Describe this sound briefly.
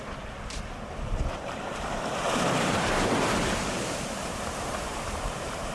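Sea waves breaking on a sandy beach.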